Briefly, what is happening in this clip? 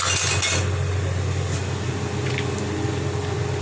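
A steady low machine hum.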